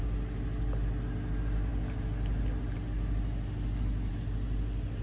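A ship's engine running steadily at idle: a low, even hum that holds level.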